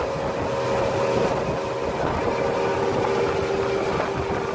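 Motorboat under way: a steady engine drone with a steady whine, mixed with the rush of wind and water.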